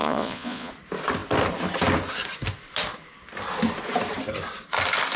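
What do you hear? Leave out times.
A cardboard box and the parts inside it being handled and opened on a workbench: rustling and sliding, with several knocks and thumps.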